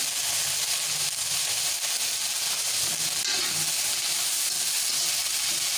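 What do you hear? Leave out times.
Yardlong beans sizzling steadily as they stir-fry in a metal wok, with a slotted metal spatula scraping and knocking against the pan as they are tossed.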